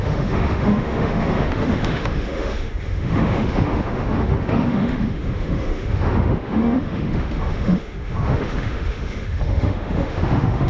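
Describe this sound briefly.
Wind buffeting an action camera's microphone as a mountain bike descends a dirt trail at speed, with the tyres rolling over loose dirt and gravel and the bike rattling irregularly over bumps.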